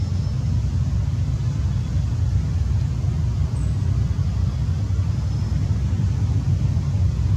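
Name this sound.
rumble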